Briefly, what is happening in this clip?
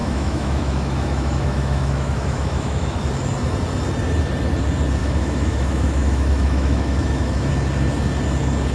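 Aircraft engines and rushing air heard inside the cockpit in flight: a steady, loud drone with a strong low hum and a few steady low tones.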